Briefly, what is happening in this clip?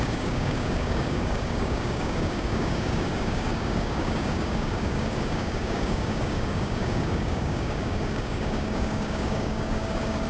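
BMW S1000RR inline-four engine holding a steady tone at constant cruising speed, under heavy, even wind rush on the rider's microphone.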